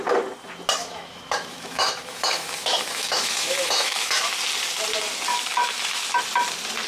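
Meat stir-frying in a pan over a gas flame: a metal spatula clacks against the pan about twice a second while the food sizzles, the sizzle building about two and a half seconds in.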